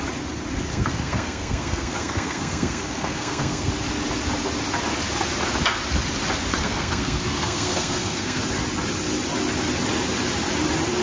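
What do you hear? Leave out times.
Tunnel car wash at work: MCWW Crossover foam wrap brushes and lower rocker brushes spinning against a car amid water spray and machinery running, a steady wash of noise that grows gradually louder. A few sharp knocks sound along the way.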